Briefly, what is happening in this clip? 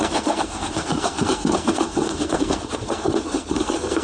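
Shoe polishing: quick rubbing strokes over leather in long runs.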